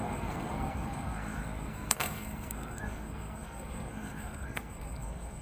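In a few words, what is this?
frog trap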